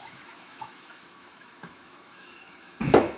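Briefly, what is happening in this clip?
Orange juice poured and sipped from a glass, with faint small clicks and liquid sounds.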